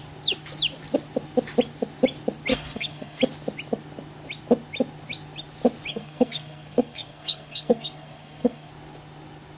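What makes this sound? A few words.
chicken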